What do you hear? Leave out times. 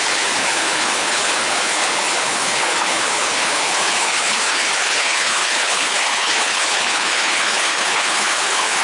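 Mountain stream running over rocks and a small cascade: a steady, even rush of water.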